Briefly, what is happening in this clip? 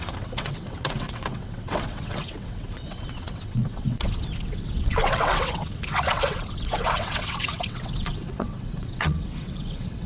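Lake water sloshing and trickling as a clay pot is dipped in and filled by hand, in a few swishing spells with small clicks and knocks of handling between them.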